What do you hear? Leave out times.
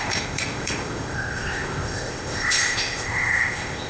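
A wooden door being unlatched and swung open.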